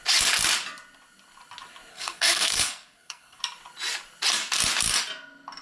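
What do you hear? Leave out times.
Cordless impact driver hammering down the bolts of a newly fitted water pump on a Jeep 4.0 L inline-six.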